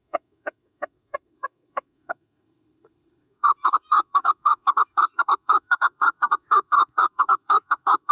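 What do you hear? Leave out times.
Chukar partridge calling.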